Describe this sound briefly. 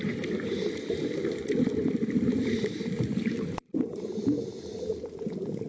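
Underwater audio of scuba diving.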